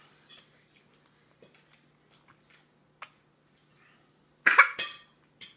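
A toddler eating macaroni coughs twice in quick succession about three-quarters of the way in, as if a mouthful went down the wrong way; before that only faint mouth smacks and chewing.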